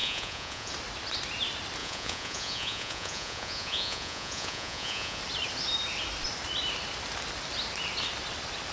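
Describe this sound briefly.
Steady rain falling, with a few sharp drips.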